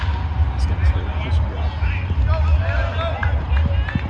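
A baseball bat striking a pitched ball: one sharp crack right at the start. Spectators' voices follow faintly over a steady low rumble.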